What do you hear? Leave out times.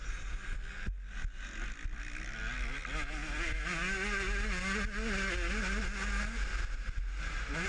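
Husqvarna TC125 two-stroke motocross bike's engine revving up and down hard as it is ridden around a dirt track, heard close from an onboard camera, with a steady low wind rumble on the microphone.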